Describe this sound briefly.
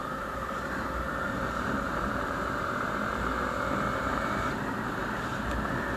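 Motorcycle engine running at a steady cruise.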